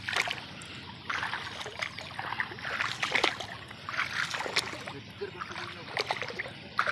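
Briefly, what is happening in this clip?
Shallow water sloshing and splashing, with many small irregular splashes and ticks.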